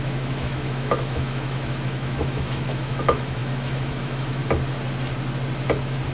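Flat wood chisel paring a glued-in wooden plug in a guitar headstock: several short, sharp cuts at irregular intervals, each a brief snick. Under them runs a steady air-conditioner hum.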